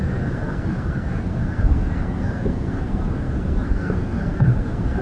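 A continuous chatter of many bird calls, possibly waterfowl, over a low rumble.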